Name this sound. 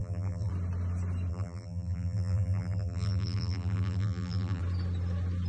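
diesel engine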